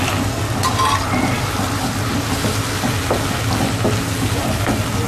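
Cooked toor dal poured into a pan of sizzling onion-tomato masala and stirred in, a wet sizzle with a wooden spatula scraping and knocking against the pan. A sharp knock right at the start, then a few lighter knocks.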